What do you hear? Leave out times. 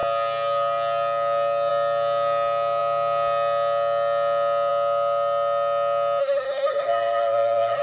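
Federal Thunderbolt 1003 siren winding up on full alert.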